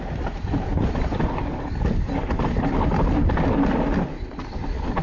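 Mountain e-bike rattling and clattering over a rough trail, with many quick knocks and a low rumble of wind on the microphone.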